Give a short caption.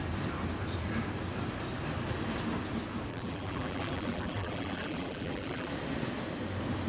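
Container freight train's wagons passing at speed: a steady, loud rumble with repeated clatter of wheels over rail joints.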